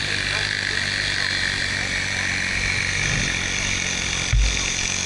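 Distant dirt bike engine buzzing faintly, its pitch drifting up and down as it is ridden, with one sharp wind thump on the helmet-camera microphone a little after four seconds in.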